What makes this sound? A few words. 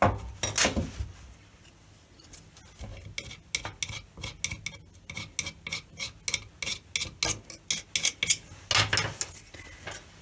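sculpting tool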